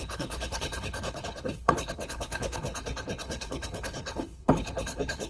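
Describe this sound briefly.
A large metal coin scraping the coating off a paper scratch-off lottery ticket in rapid back-and-forth strokes.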